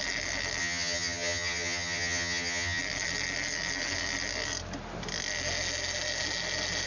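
Big-game lever-drag fishing reel's drag screaming with a steady high whine as a hooked fish strips line off it. The whine stops for about half a second about four and a half seconds in, then starts again as the fish runs on.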